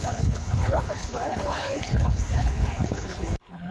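Indistinct voices of people talking, with irregular low rumbling bursts on the microphone; the sound drops out abruptly near the end.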